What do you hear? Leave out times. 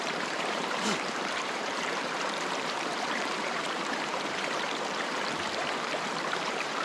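Small, shallow mountain stream running over rocks and stones, a steady, unbroken rush of water.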